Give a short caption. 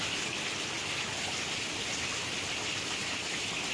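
Heavy rain pouring steadily on pavement and grass: an even, unbroken hiss.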